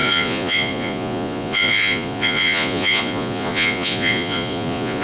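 Irregular light clinks, about nine in a few seconds, each ringing briefly at the same few bright pitches.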